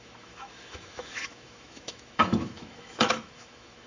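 A plastic bucket being handled and set down: a couple of faint clicks, then two short knocks a little under a second apart.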